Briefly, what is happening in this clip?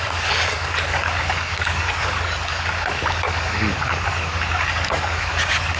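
Eating sounds: irregular sharp clicks of chopsticks and spoons against plastic takeout containers, with chewing, over a steady low rumble.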